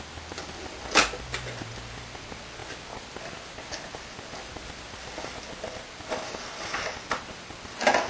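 Cardboard retail box being opened and its inner tray slid out by hand: a sharp snap about a second in, then soft scraping and rustling of cardboard and paper, with louder rustles near the end.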